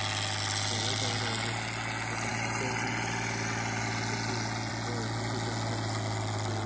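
Fiat four-wheel-drive tractor's diesel engine running steadily with a deep, even drone as it works a rotary power harrow through the soil.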